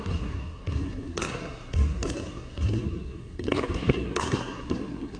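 Plastic pickleballs being struck by paddles and bouncing on a hardwood gym floor: a quick, irregular series of sharp knocks, each with a short echo around the hall.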